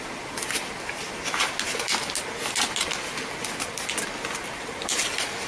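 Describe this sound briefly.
Origami paper being folded and creased by hand: faint rustling with scattered sharp, crisp crackles.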